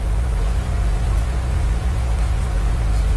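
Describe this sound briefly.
A loud, steady low drone made of several held low tones, with a faint hiss above it, unchanging throughout.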